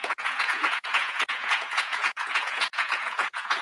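Audience applauding: a dense patter of many hands clapping, thinning out at the very end.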